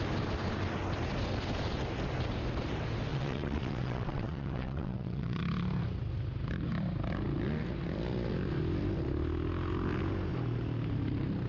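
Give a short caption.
Racing quad engines running hard from on board, their pitch rising and falling with acceleration and gear changes.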